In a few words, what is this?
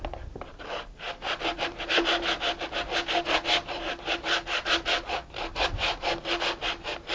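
sanding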